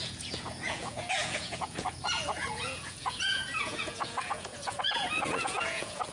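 Gamecock roosters clucking, with a rapid run of short clucks about four and a half seconds in and a crow starting near the end.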